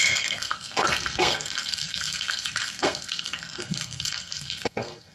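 Mustard seeds crackling and spluttering in hot oil in a small pan for a tadka (tempering), with a loud burst of sizzling just after the start as more goes in. A few knocks of a steel spoon against the pan come through the crackle as it is stirred, and the sizzling cuts off suddenly about five seconds in.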